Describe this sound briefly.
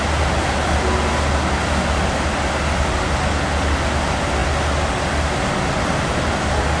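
Steady hum and hiss of a room air conditioner running, with a strong low hum underneath, unchanging throughout.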